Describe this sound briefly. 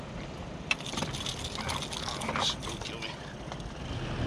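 Wind rumbling on the microphone aboard a small aluminium boat.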